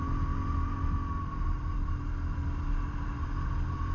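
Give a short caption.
BMW R1150GS Adventure's flat-twin boxer engine under way.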